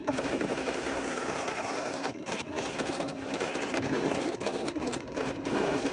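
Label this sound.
wood lathe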